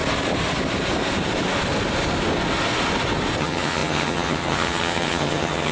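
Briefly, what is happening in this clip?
Engine of the heavy bucket machine loading sludge into a truck, running steadily.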